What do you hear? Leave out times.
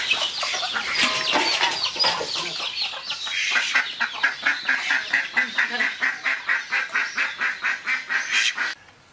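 Domestic ducks quacking in alarm as they are caught and held by hand.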